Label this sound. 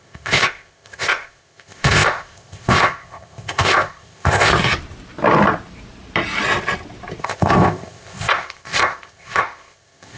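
knife chopping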